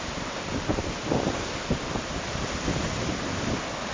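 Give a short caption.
Surf breaking and churning against rocks, a dense steady rush of water, with gusts of wind buffeting the microphone.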